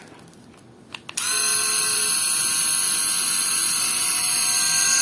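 Enchen Blackstone 3 three-head rotary electric shaver being switched on: two quick clicks, then about a second in its motor starts and runs with a steady high buzz.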